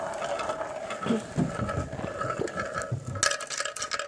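Glass marbles rolling around a plastic funnel bowl of a toy marble run, a steady whirring rumble that fades, with scattered knocks and then a quick run of sharp clicks about three and a half seconds in as they drop through onto the plastic track.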